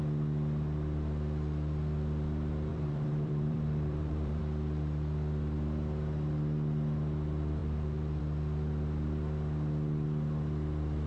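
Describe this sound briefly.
Cabin drone of a Tecnam P2006T's two Rotax 912 engines and propellers running steadily in flight.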